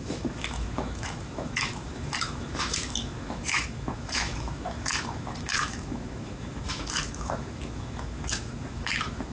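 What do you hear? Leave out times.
Close-up chewing of soft, chewy Filipino rice and cassava cakes (kakanin).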